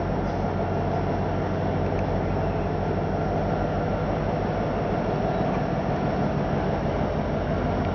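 Norfolk Southern SD70ACE diesel locomotives, EMD two-stroke V16 engines, approaching under power with a steady, even rumble.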